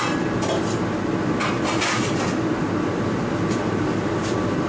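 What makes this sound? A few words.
dishes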